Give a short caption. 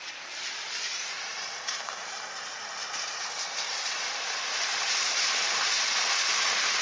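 A car driving through shallow flood water on a lane, its tyres swishing and spraying through the water.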